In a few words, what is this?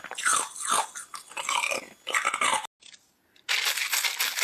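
ice chewing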